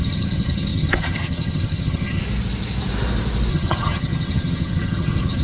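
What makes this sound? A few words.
hum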